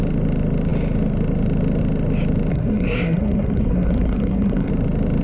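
Steady low rumble of a car's engine running, heard from inside the cabin.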